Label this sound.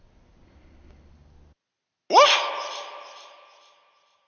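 delay effect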